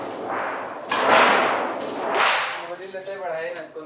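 Large steel sheets being handled and shifted: a series of loud, sharp-edged swishing, rattling noises, the loudest about a second in. A brief voice-like sound follows near the end.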